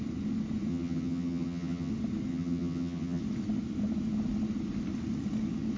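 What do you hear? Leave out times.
Jet airliner cabin noise while taxiing: the engines and airflow make a steady, deep drone heard through the cabin, unchanging in level.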